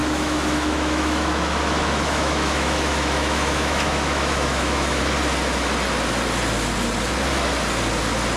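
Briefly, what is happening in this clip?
Caterpillar 312 hydraulic excavator's diesel engine running steadily under working load, with a steady whine riding over the low engine rumble as the machine digs and pushes brush.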